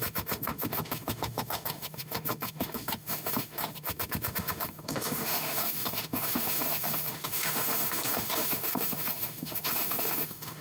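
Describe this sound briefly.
Wooden chopsticks stirring flour and hot water into a crumbly dough in a stainless steel bowl: a fast, irregular run of light clicks and scrapes against the metal.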